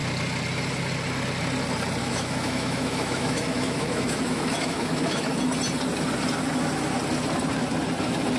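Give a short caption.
John Deere tractor's diesel engine running steadily under load while driving a Greensystem rotavator, its tines churning through dry soil.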